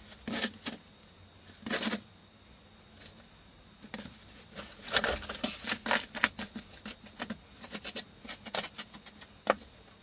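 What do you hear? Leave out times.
Wet deck mud (sand-and-cement mortar) being packed and scraped around a shower drain flange by hand and with a trowel: irregular gritty scrapes and small knocks.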